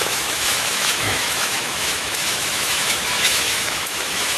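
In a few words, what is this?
rain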